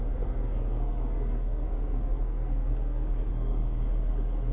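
Steady low hum heard inside the cabin of a parked Jeep Wrangler, its 3.6-litre Pentastar V6 idling.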